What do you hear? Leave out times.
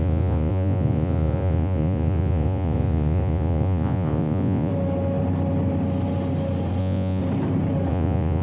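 Diesel engine of heavy machinery running steadily at an even, unchanging speed, with a strong low hum.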